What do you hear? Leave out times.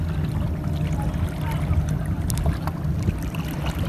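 Small sea waves washing and lapping against shoreline rocks, a steady low wash with a few faint clicks.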